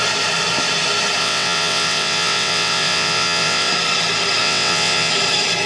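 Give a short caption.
Toilet tank refilling after a flush.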